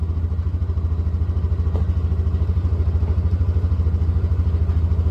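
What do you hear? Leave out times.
Side-by-side utility vehicle's engine running, with some rattling.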